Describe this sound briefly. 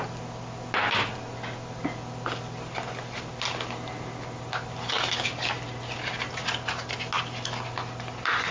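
Small plastic and metal camera-gimbal accessories being handled and set down on a wooden tabletop.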